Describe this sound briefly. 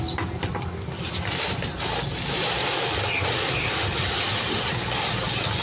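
Dry leaves rustling as they are gathered up by hand.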